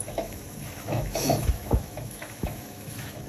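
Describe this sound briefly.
Silicone spatula stirring creamy fettuccine in a frying pan: irregular soft taps and scrapes against the pan.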